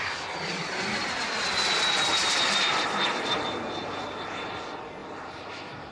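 Elite Aerosports Havoc RC turbine jet flying past: a high turbine whistle over a rush of exhaust grows louder, peaks about two and a half seconds in, and fades, the whistle dropping slightly in pitch as it passes.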